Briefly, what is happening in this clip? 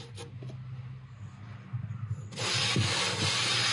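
A round wooden pastry board knocks down onto the table.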